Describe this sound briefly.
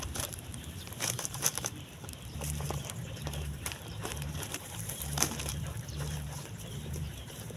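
A puppy eating out of a thin plastic bag: the bag crinkles and rustles as the dog's muzzle pushes into it, with small scattered clicks of chewing and licking.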